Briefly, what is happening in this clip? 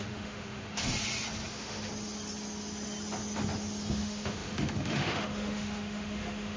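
Mercedes Econic refuse truck with a Faun Variopress body working its Zoeller bin lifters to tip wheelie bins: a steady hydraulic hum runs throughout, broken by several short hisses of air and clattering knocks as the bins tip and drop back.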